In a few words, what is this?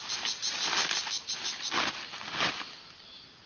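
insect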